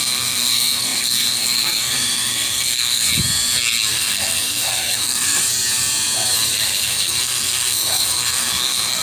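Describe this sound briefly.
Electric nail drill with a sanding band running and grinding against a soft gel nail tip: a steady motor whine that wavers in pitch as it presses on the nail, over a gritty sanding hiss.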